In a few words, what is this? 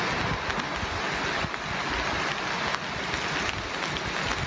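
river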